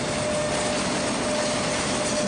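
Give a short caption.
Freight train of tank wagons rolling past.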